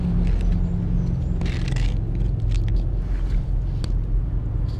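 A domestic cat eating cooked rice from a plastic tub right at the microphone: scattered short clicks and smacks of chewing and licking, with a brief rustle about two seconds in, over a steady low rumble.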